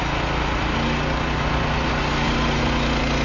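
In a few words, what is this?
sawmill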